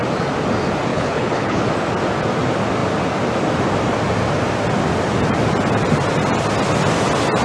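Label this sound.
ocean waves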